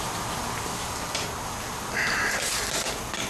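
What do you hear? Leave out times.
A plastic bottle being handled.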